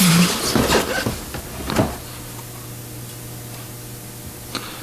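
Cardboard laptop box being opened by hand: the lid rustles and scrapes with a few light knocks for about two seconds, then handling stops and only a faint steady low hum remains.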